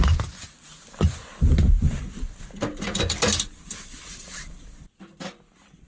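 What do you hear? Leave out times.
Split firewood being handled and stacked.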